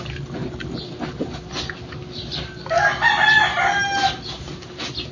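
A rooster crowing once, about three seconds in, lasting over a second.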